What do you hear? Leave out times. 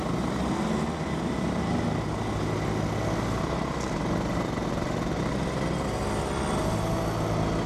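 Racing kart engine idling at close range.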